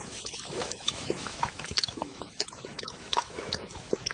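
Close-miked eating sounds: biting and chewing, with many sharp, irregular clicks and smacks several times a second.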